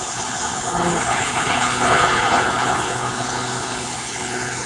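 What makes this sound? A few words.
engine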